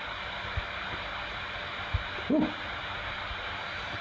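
Steady faint hiss of a home recording with no speech, broken about two and a half seconds in by a man's short hum that rises in pitch. A few faint low thumps also sound during it.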